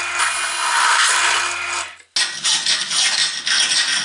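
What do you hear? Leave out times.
A drill press bores into the steel tang of a cleaver, with the motor's steady hum under the cutting noise.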